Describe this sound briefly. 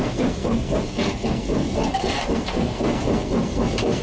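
BR Standard Class 9F 2-10-0 steam locomotive running under steam, heard close from the side of its boiler: a fast, even rhythm of exhaust beats with steady hiss, and sharp clicks now and then.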